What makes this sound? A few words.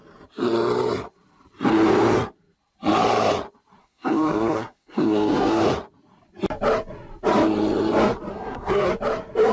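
bear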